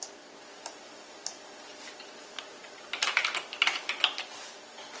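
Computer keyboard being typed on: a few single clicks spaced out at first, then a quick run of keystrokes about three seconds in.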